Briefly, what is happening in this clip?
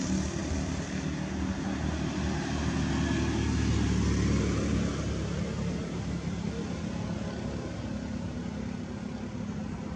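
Road traffic.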